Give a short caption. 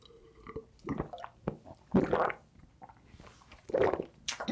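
Close-miked chewing of a mouthful of chocolate cake: soft, wet mouth clicks and smacks.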